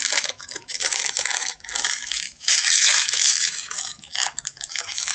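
Small blind-box packaging crinkling and tearing in irregular bursts as it is opened by hand.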